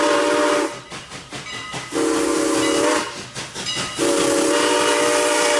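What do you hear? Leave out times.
Steam locomotive whistle sounding the grade-crossing signal.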